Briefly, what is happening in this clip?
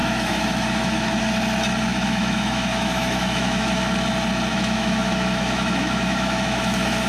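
Hyundai R555-7 mini excavator's diesel engine running steadily while the machine works its boom and tracks.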